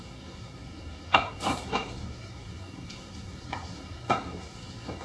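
Small metal parts clinking and clicking as they are handled: three sharp clinks close together in the first half, then two more and a faint last one. The parts are the fittings of a spin-on oil filter adapter being fitted to the tractor's filter housing.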